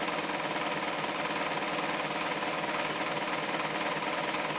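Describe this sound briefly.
Winfield FW-161 electric sewing machine, made by Janome, running at a steady speed as it stitches through fabric. The freshly restored machine is being tested.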